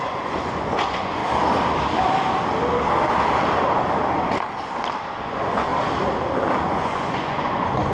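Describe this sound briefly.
Ice skate blades scraping and carving on rink ice close to a helmet-mounted camera, with scattered sharp clacks of hockey sticks and puck.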